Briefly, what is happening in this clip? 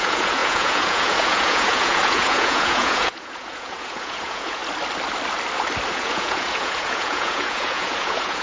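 Steady sound of running water, like a stream or water feature.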